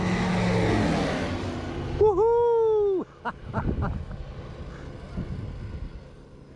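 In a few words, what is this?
aircraft engine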